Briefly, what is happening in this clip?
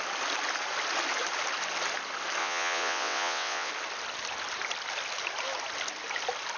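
Shallow river rushing and splashing over rocks and stones, a steady, even rush of water.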